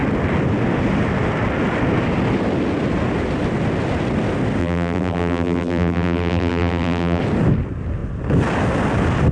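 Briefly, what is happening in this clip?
Wind buffeting the microphone of a skydiver's helmet camera during descent under an open parachute canopy.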